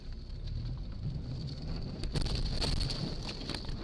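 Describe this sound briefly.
Interior noise of a moving car picked up by a dashcam: road and engine rumble with wind noise and a steady high-pitched whine.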